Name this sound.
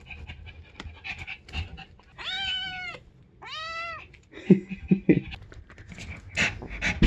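kitten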